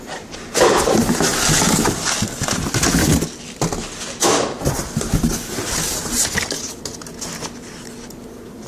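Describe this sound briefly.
Unpacking handling noise: irregular bursts of rustling and scraping of packaging, with scattered clicks and knocks.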